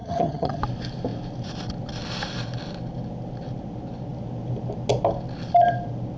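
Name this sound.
GPS navigator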